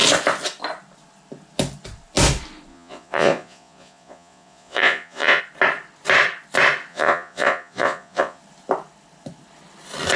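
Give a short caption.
Chef's knife chopping vegetables on a wooden cutting board.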